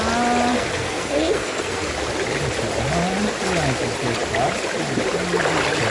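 Shallow river water flowing and trickling over rocks, a steady rushing, with quiet voices talking over it.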